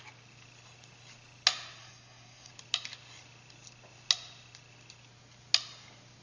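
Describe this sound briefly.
Metal spatula mixing cream on a glass ointment slab: faint scraping.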